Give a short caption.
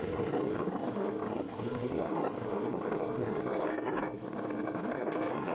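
Wind buffeting the microphone over the steady running of a small motorbike while riding along a hilly road.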